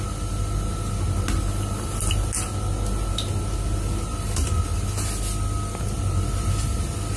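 Soft squishing of set grass jelly being scooped with a metal spoon from a plastic tub and dropped into a cup, with a few light clicks of the spoon against the container.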